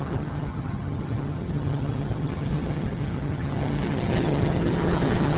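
Sea waves breaking and washing up a sandy beach, a continuous surf roar that swells louder in the last couple of seconds, with wind rumbling on the microphone.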